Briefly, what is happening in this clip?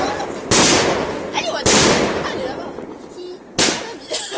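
Consumer fireworks going off one after another.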